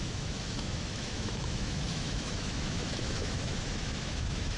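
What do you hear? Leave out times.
Steady rushing outdoor noise of wind buffeting the microphone, with surf behind it.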